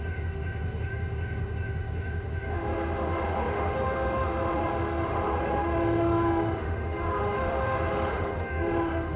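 Diesel locomotive running with a low steady rumble. About two and a half seconds in, its multi-chime air horn sounds a chord in two long blasts, a short one and another long one, the long-long-short-long grade-crossing signal.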